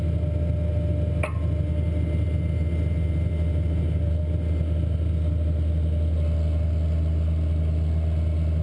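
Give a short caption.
Tractor engine running steadily under load as it pulls a tile plow through the soil, a constant low drone with a steady hum, broken by a few short sharp knocks.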